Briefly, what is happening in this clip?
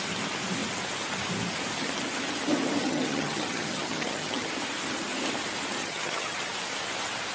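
Steady rain with rolls of thunder.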